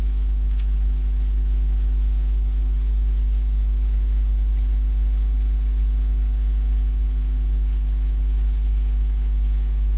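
Steady low electrical mains hum with a stack of evenly spaced overtones; nothing else is heard.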